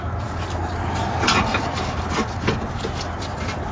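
A few light metallic clicks and knocks as a bolt and the rear lower control arm are handled and fitted at the suspension mount. The loudest click comes about one and a half seconds in.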